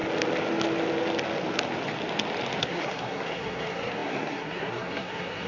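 Model railway coal wagons rolling past on the track: a steady rolling noise with irregular sharp clicks from the wheels running over rail joints, fewer clicks near the end as the brake van passes.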